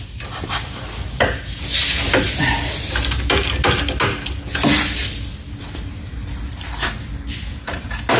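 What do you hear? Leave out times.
Hand ratchet wrench with a 21 mm socket working a bolt on a car's rear brake assembly: irregular metallic clicks and clinks of the ratchet and socket, with spells of scraping and rubbing metal as the bolt is loosened.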